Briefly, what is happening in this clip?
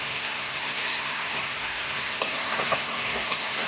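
Wooden spatula knocking and scraping as onions and spices are stirred in a pot.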